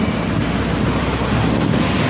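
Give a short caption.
City bus and road traffic.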